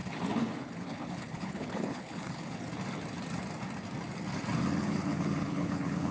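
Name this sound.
drag car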